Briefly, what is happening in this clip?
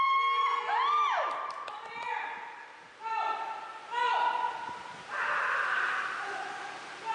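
Small dog barking and yipping repeatedly during an agility run, mixed with a person's excited calls.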